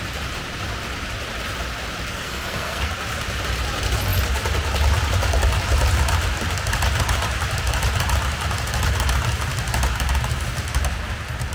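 H0-scale Märklin model train running on the layout: a steady low motor hum and rolling noise that grows louder from about three and a half seconds in and eases off near the end, with quick clicking of wheels over the track as it passes.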